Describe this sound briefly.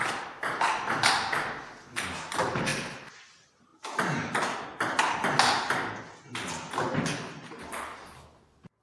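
Table tennis rallies: the ball clicking off the paddles and bouncing on the table in quick succession.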